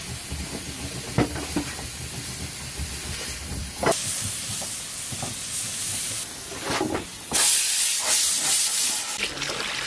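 A stone pestle knocks and grinds on a stone mortar, with one sharp knock about one and a half seconds in. Then steam hisses from a pressure cooker on a wood fire. The hiss starts suddenly a little before halfway and is loudest near the end.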